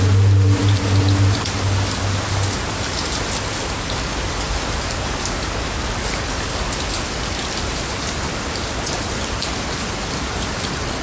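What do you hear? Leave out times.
Steady rain falling, with scattered individual drop hits.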